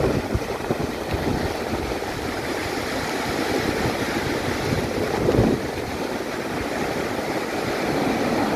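Surf breaking and washing up a sandy beach, with wind buffeting the microphone. One louder wave rushes in a little past halfway.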